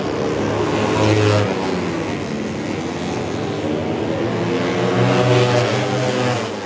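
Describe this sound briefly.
Four-stroke 150cc underbone race motorcycles running at racing speed on a wet track, their engines rising and falling in pitch as they pass.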